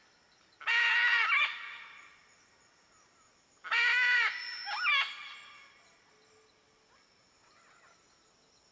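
Red-and-green macaw giving three loud squawks: one about half a second in, then a pair about three and a half seconds in, the second of them shorter.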